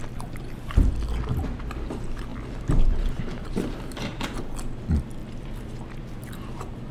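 Close-miked chewing and eating of chicken wings: small wet clicks and mouth sounds, with two louder low thumps, one about half a second in and a stronger one about two and a half seconds in.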